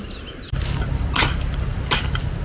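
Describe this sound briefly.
Hand hoe chopping into grassy soil.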